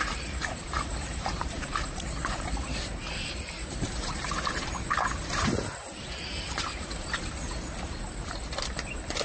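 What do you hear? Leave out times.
Outdoor ambience beside a small pool: a steady thin high whine.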